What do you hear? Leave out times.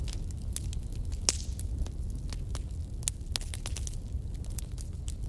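A fire burning, crackling with frequent irregular sharp pops over a steady low rumble.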